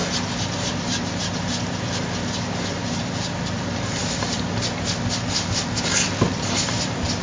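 Sponge applicator rubbing and dabbing ink across card stock: a run of quick, irregular scratchy strokes.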